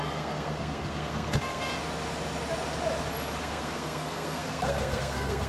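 Street sound of a vehicle engine running steadily, growing louder near the end, under background voices, with a single sharp click about one and a half seconds in.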